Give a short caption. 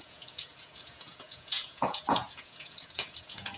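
Beef patties sizzling in a frying pan, a steady fine crackle of fat.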